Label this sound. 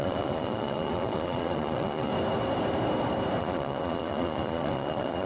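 diesel locomotive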